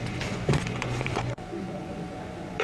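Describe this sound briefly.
A few scattered sharp clicks.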